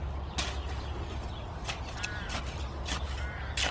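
Hand trowel digging into heavy, stony soil, giving a few short scrapes. A bird calls twice in the background, with a short arched call each time.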